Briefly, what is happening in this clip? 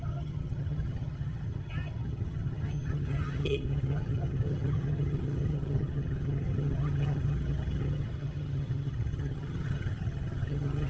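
Small motorbike engine running as it rolls slowly through a busy street market, under a steady low rumble, with other scooters and people's voices around it.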